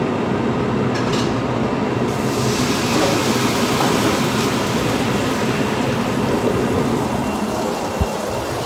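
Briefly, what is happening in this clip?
Kitchen tap running.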